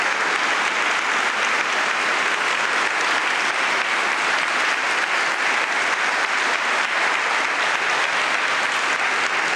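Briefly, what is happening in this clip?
A large audience applauding, steady and unbroken.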